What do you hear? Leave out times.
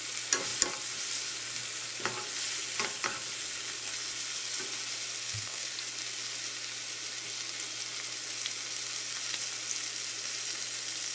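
Diced chicken, onion and peppers frying in a non-stick wok with a steady sizzle. A wooden spatula scrapes and knocks against the pan now and then, mostly in the first two-thirds.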